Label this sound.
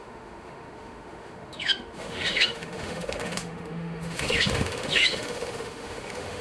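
budgerigar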